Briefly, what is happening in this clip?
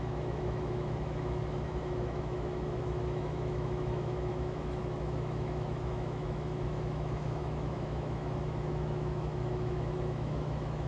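Steady low mechanical hum, with a faint constant higher tone riding on it.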